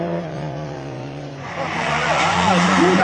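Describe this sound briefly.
Rally car engine revving hard at full throttle, its pitch climbing and dropping again and again as it shifts gears and lifts for corners.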